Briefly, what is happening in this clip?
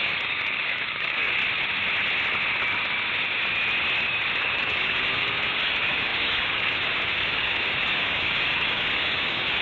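Loud, steady rush of wind and road noise on the action camera's microphone of a motorcycle riding at road speed.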